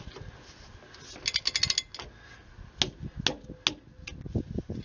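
Metal clicking and clinking of a large socket and handle being worked onto the outer wheel-bearing nut of a truck's rear axle hub, with a quick run of rapid clicks about one and a half seconds in, a few single clicks, and another rapid run near the end.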